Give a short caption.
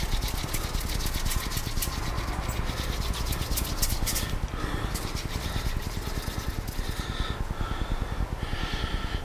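Hands handling a glass bottle and small parts on a cloth-covered worktop: light rustling and clicks over a steady low hum.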